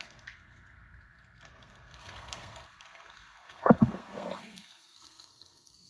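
Lego train cars rolling over plastic track through a switch, a faint rolling noise, with one sharp plastic clack about three and a half seconds in followed by a couple of softer knocks.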